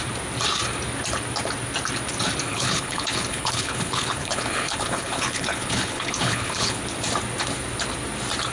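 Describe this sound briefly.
Jindo dog chewing watermelon rind: a steady run of faint, irregular crunches and bites.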